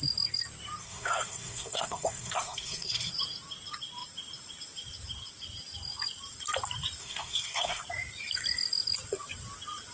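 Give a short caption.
Outdoor ambience with birds chirping now and then.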